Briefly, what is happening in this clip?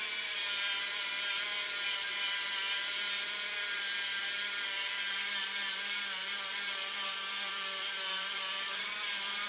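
Small rotary tool running continuously with a felt buffing wheel, polishing a die-cast car's metal base with Flitz polish.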